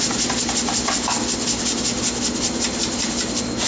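Salt being dispensed over a stainless steel mixing bowl: a quick, even run of dry rasping strokes, about eight a second, that stops just before the end.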